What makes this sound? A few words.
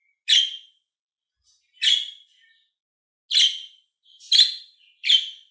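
budgerigar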